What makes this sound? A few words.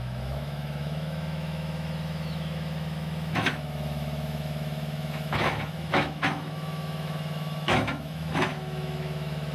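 track loader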